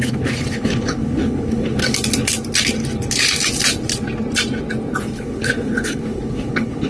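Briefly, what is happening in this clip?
ASMR eating sounds: closed-mouth chewing of fried rice vermicelli with wet mouth clicks, and lettuce leaves being handled.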